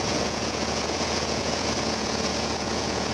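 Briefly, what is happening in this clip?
Steady cabin noise of a Piper Cherokee Arrow in flight.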